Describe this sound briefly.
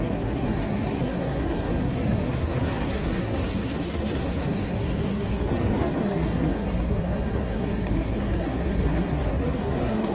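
Freight train cars rolling past, a loud, steady rumble of steel wheels on the rails.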